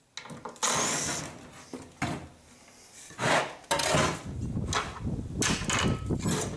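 A cordless drill runs briefly about half a second in, backing out the screws holding the sled's fences. Then wood knocks and clatters as plywood pieces are handled and set down.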